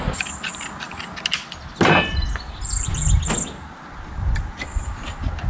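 Clicks and taps of a formed sheet-metal Z-channel trim piece being handled and pressed into place along the roof edge, with one sharp ringing metal click about one and a half seconds in. Small birds chirp briefly in the background.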